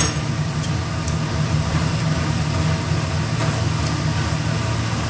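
A steady low hum with a short click at the start, under faint stirring of minced beef in an iron wok with a silicone spatula.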